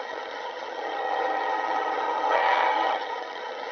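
The MTH Premier Amtrak Genesis model locomotive's speaker plays its custom horn, a sample of a real locomotive horn, in long blasts of the grade-crossing sequence. The chord fades back, swells again about a second in, and drops near the end.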